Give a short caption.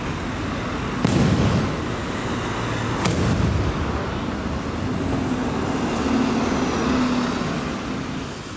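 Aerial firework shells bursting: a small bang.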